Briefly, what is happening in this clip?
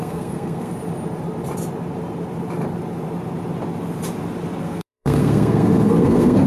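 Diesel engine and road noise of a medium-size route bus, heard from inside the cabin while it drives.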